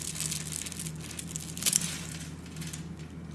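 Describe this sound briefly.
Utility-knife blade cutting through a bar of dry, grid-scored soap, with crisp crackling and clicking as tiny soap cubes break off and patter onto a pile, in irregular spurts of sharp crackles.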